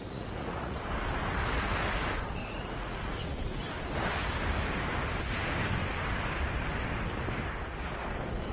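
Steady, loud wind rushing over a skydiver's camera microphone during descent under an open parachute canopy.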